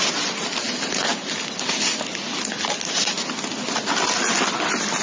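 Paper rustling and crinkling, with scattered light clicks and taps, as the pages and journal cards of a handmade paper journal are handled and turned.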